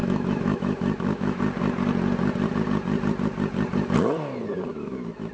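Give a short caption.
A Honda CB400 Super Four's inline-four engine running through an aftermarket muffler with its baffle removed.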